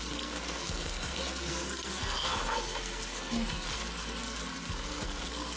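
Eggplant, minced pork and tofu sizzling in a frying pan on the stove while being stirred, with a few light clicks of a utensil against the pan.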